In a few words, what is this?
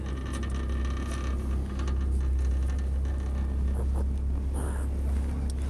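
outboard motor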